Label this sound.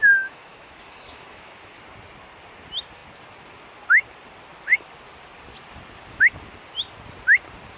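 songbird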